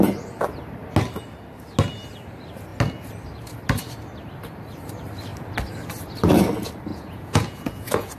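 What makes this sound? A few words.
basketball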